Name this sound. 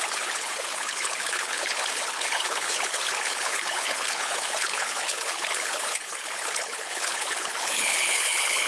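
stream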